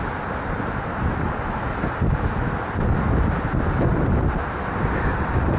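Wind buffeting a body-worn action camera's microphone high up on an open structure, an uneven rumble with gusts, mixed with knocks from climbing on the steel ladder and scaffolding.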